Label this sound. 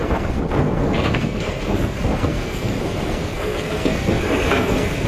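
bus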